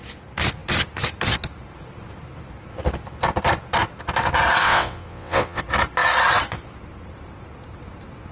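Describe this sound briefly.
Rotary cutter rolling through suede leather along a steel ruler in several rasping strokes.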